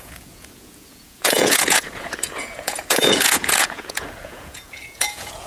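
Remington 870 20-gauge pump-action shotgun firing two loud shots about a second and a half apart, with the sharper clacks of the pump action being worked between and after the shots.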